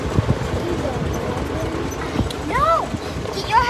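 Golf cart riding over rough ground: a steady rumble of running noise and wind with many small rattling knocks. A voice calls out with a rising-then-falling pitch about three seconds in, and speech starts near the end.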